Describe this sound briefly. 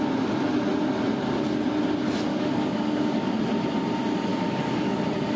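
Apollo asphalt paver's diesel engine running steadily while laying asphalt: a loud, constant drone with a steady hum.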